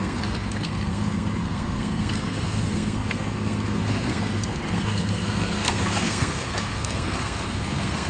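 A steady low engine drone, with a hand scooping through wet mud and shells: small clicks and splashes scattered through it.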